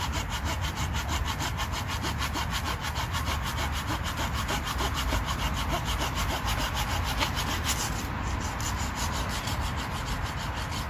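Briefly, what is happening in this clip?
A hand saw cutting through a wooden pole resting on a stump, in steady continuous strokes, trimming the pole to length.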